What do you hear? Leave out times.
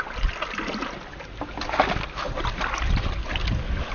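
Wind buffeting the microphone over water washing at the shoreline.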